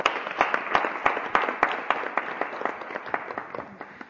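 Audience applauding, starting abruptly and dying away over about four seconds, with individual sharp claps standing out in the crowd.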